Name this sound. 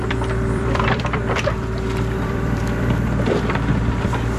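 excavator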